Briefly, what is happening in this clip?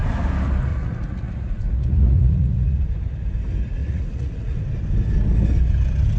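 A car driving along a road: a steady low rumble of engine and road noise.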